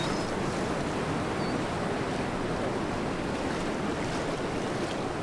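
Surf washing in over a flat sandy beach: a steady rush of breaking waves and foamy shallow water running over the sand.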